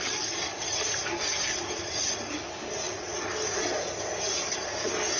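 A perforated stainless steel spoon stirring and scraping around a stainless steel kadhai of sugar syrup, with soft metal-on-metal scrapes and clinks over a steady light hiss. The syrup is just coming to a gentle boil.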